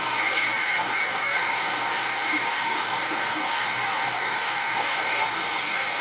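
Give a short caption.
Handheld craft heat gun blowing steadily, drying wet alcohol ink on paper.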